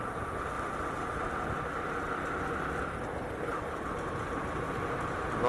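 Steady wind and road noise from a vehicle moving along a road: a rushing hiss with no clear engine note. A voice starts up near the end.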